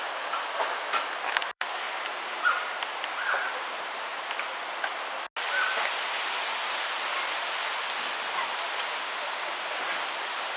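Steady hissing outdoor background noise with a few faint short chirps scattered through it. It cuts out suddenly and briefly twice, at joins in the recording.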